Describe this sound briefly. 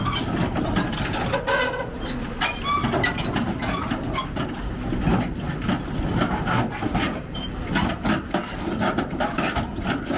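Hyundai 290LC-7 crawler excavator's diesel engine running steadily while the machine tracks up steel ramps onto a lowboy trailer.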